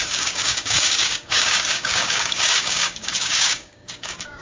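Aluminum foil crinkling and rustling in uneven bursts as it is pressed and crimped down over the rim of a glass baking dish. The crinkling stops a little before four seconds in.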